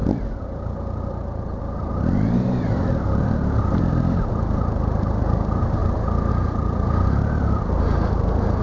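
Triumph road motorcycle's engine running as it is ridden slowly over dirt, picking up and getting louder about two seconds in, then holding steady with a thin whine. A short knock comes less than half a second in.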